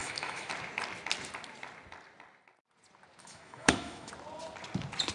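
Table tennis rally: rapid sharp clicks of the ball striking bats and table, with short squeaks of shoes on the court floor. The sound cuts out briefly a little past the middle, then another exchange of clicks begins.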